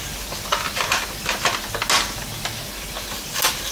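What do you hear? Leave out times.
Scattered light plastic clicks and taps from hands handling an inkjet printer's paper tray cassette while its packing tape and insert are removed.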